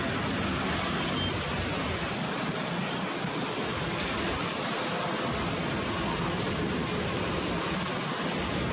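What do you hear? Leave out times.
ATR 72 twin-turboprop airliner's engines and propellers running at high power as it rolls along the runway: a loud, steady rush of noise.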